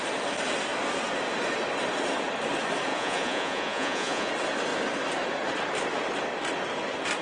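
Freight cars of a manifest train (covered hoppers, a flatcar and tank cars) rolling past with a steady rumble of wheels on rail. Sharp wheel clicks come irregularly through the second half.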